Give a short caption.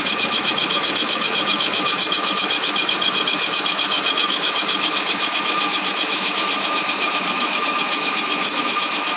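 Metal lathe running while a boring bar bores out the inside of a new bush, enlarging it 0.5 mm to fit a reground submersible motor rotor: a steady machine sound with a fast, even pulsing.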